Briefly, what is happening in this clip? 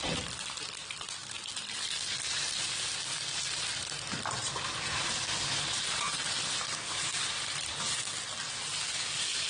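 Raw chicken pieces sizzling in hot oil in a stainless steel kadai: a steady hiss with scattered clicks and knocks as pieces are added and turned.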